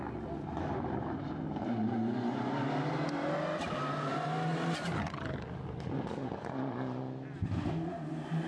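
Mitsubishi Lancer Evolution rally car engines revving hard through a tight bend, the pitch climbing and dropping with throttle and gear changes. A few sharp cracks come about halfway through.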